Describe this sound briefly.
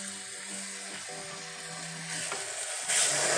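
Marinated mutton sizzling as it fries in hot oil with onions in a pressure cooker.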